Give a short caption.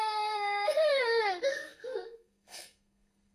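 High-pitched crying, a series of long wailing cries that waver and slide down in pitch.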